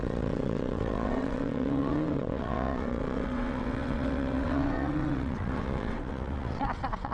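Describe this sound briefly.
KTM 390 Duke single-cylinder engine accelerating hard.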